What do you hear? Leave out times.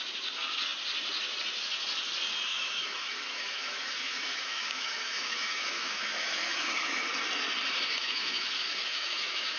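Sound decoder of an HO-scale DRG Class 44 (BR 44) model steam locomotive playing steam hiss and chuffing through the model's small loudspeaker as it runs.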